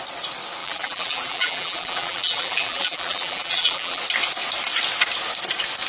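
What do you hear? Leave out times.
Prawn toast triangles frying in hot oil in a frying pan: a steady sizzle with many sharp crackles.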